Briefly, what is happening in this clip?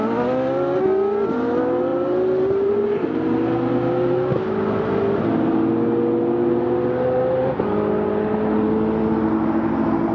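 A Ferrari LaFerrari's V12 and a Ferrari 458 Speciale's V8 launching together from a standing start and accelerating flat out, their engines rising in pitch through a run of quick upshifts.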